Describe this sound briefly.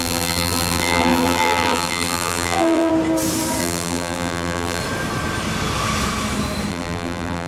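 A Norfolk Southern intermodal freight train approaching and passing. There are two blasts of the locomotive's horn.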